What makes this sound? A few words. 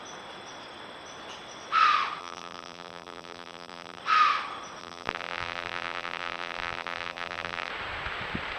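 crickets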